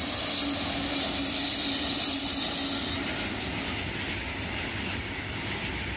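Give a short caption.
Freight train of BCNA covered wagons hauled by twin WAP-4 electric locomotives running past.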